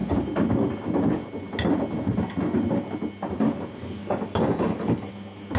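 Samsung front-loading washing machine drum tumbling a wash, with water sloshing and the loose plastic detergent drawer inside it clattering against the drum in irregular knocks, over a low steady hum.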